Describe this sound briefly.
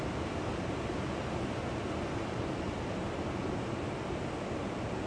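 Ocean surf breaking on a sandy beach: a steady, even wash of noise with no single wave crash standing out.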